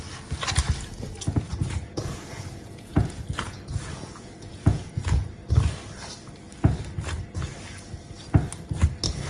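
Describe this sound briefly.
Hands kneading a firm samosa pastry dough of plain flour, butter and water: irregular soft squishing and pressing thumps.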